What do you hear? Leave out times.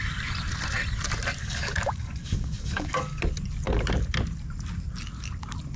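Water sloshing around a plastic sit-on-top fishing kayak, with scattered clicks and a few louder knocks of gear and paddle against the hull over a steady low rumble.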